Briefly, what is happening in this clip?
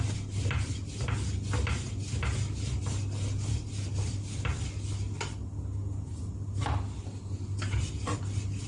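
Wooden rolling pin rolling out pastry dough on a granite countertop: soft rubbing with many small knocks and clicks of the pin against the stone, over a steady low hum.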